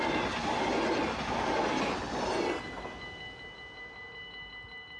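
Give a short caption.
Level-crossing warning bell ringing rapidly and steadily while the half barriers are down.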